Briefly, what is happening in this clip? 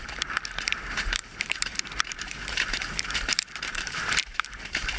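A horse cantering on a wet, muddy track: loud wind rumble on the helmet camera's microphone over a run of hoofbeats and splashes through mud and puddles.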